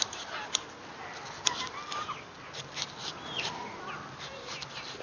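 Birds chirping with short, scattered calls, over several sharp clicks and taps.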